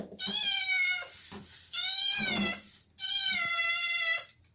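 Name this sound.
cat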